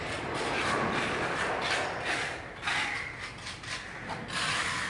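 Irregular scraping and rasping noises that come and go, with short dips about three and four seconds in.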